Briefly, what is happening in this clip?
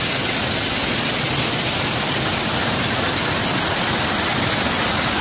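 Cascading waterfall rushing steadily down a series of rock steps, a dense even roar of falling water.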